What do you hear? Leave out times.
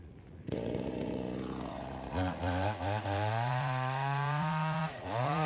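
Two-stroke petrol chainsaw, freshly rebuilt with a new piston and cylinder, running.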